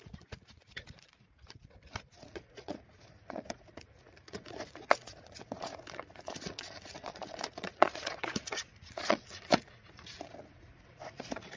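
Irregular knocks, taps and scrapes with crinkling, from hands working a screwdriver against timber and plaster among fibreglass ceiling insulation and cable. The knocks come thickest and loudest in the middle.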